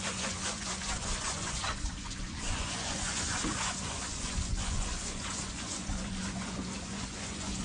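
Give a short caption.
Rinse water trickling and splashing off a boat hull after being sprayed down with a hose, over a steady low hum.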